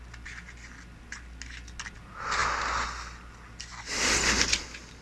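Small handling noises from a reflex sight being worked in the hands: faint clicks, and two short rubbing, scraping sounds, about two and three and a half seconds in.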